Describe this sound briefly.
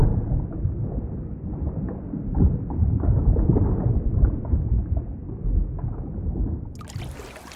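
Water splashing and sloshing around a kayak.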